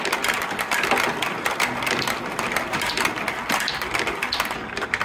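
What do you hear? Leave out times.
Plastic marbles rolling and clattering through plastic marble-run tracks, tubes and a spiral tower: a dense, continuous rattle of rapid clicks.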